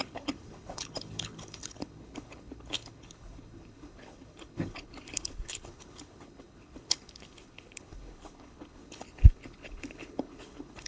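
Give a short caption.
Close-miked eating sounds: fingers working rice, closed-mouth chewing and crunchy bites of fried kampung chicken, heard as irregular small clicks and crunches with a few louder crunches scattered through.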